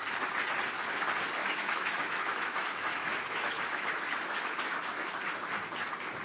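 Audience applauding, steady and then tapering off near the end.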